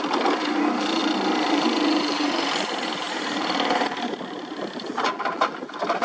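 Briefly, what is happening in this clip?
Excavator-mounted vibratory pile hammer running, vibrating a steel sheet pile into the ground: a dense, steady mechanical buzz with many tones.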